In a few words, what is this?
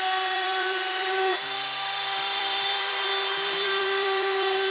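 orbital sander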